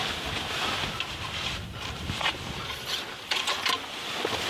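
A few soft, irregular crunches and clicks, as of movement in frozen snow and dry grass, over a steady faint hiss.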